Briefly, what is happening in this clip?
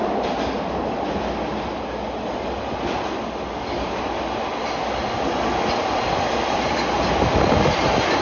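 CTA 5000-series rapid-transit train entering an underground station and slowing along the platform: a loud, steady rumble of wheels on rail that swells as the cars pass, with a faint tone slowly falling in pitch as the train slows.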